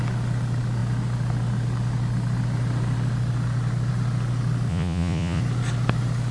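Steady low hum in the room, with a few faint short clicks, one near the start and a couple close together near the end.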